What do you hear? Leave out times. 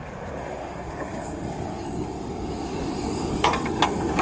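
A pan of sugar syrup being taken off the heat.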